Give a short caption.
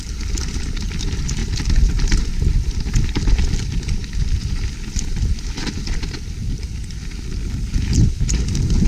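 Mountain bike riding down a rough dirt trail: a steady rumble of tyres and air on the camera microphone, with frequent sharp clicks and knocks from the chain and frame rattling over bumps.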